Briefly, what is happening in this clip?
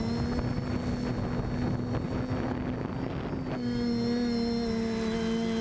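TBS Discovery Pro quadcopter's brushless motors and propellers humming steadily in flight, heard from the camera on the drone.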